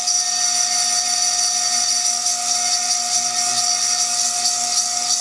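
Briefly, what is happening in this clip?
High-speed CNC milling spindle whining steadily as a small, freshly sharpened cutter engraves the glass of a beer bottle.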